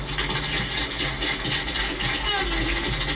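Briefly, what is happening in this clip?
A vinyl record playing in the room, heard faintly through a phone microphone.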